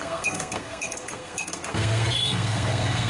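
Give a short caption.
About a dozen light clinks of glass and metal, each with a short high ring.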